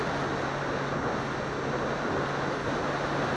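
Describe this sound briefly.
Seawind seaplane in flight heard from its onboard camera: a steady low motor-and-propeller hum under a heavy rush of wind on the microphone.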